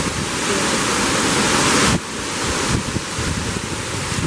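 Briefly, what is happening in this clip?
Steady rush of a tall waterfall pouring onto rocks, with wind buffeting the microphone in uneven low rumbles.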